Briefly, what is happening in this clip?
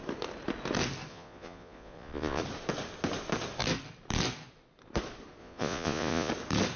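Two Celtic Misty Mayhem 25 mm firework cakes firing shot after shot, each shot a sharp bang.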